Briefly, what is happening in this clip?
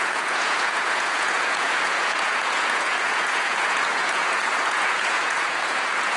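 Audience applauding.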